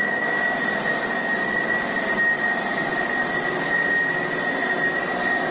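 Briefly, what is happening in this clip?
Lupato Drago chiselling head on a bridge saw working a wet stone slab.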